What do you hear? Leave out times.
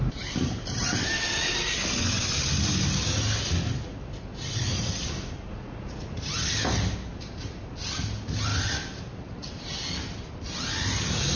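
Sniclo Q25 Jeep 1:64 micro RC car's tiny electric motor and gearbox whirring in uneven bursts as the throttle is applied and released, the pitch rising and falling with speed.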